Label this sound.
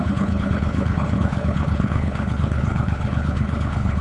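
motorcycle engine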